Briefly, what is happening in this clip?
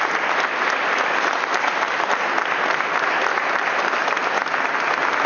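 Audience applauding steadily: dense, even clapping that holds at the same level throughout.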